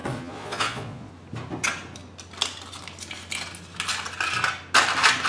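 Foil wrapper of a Kinder Surprise chocolate egg being peeled off and handled: irregular crinkling with a few light clicks and knocks, loudest near the end.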